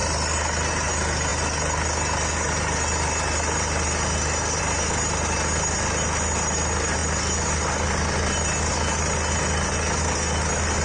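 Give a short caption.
Truck-mounted borewell drilling rig running steadily at full work: its diesel-driven compressor and drilling machinery give a loud, unbroken mechanical drone with a low hum, while compressed air blows rock dust out of the bore.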